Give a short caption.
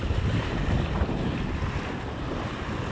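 Wind buffeting the microphone in uneven gusts over the steady wash of sea surf churning against rocks.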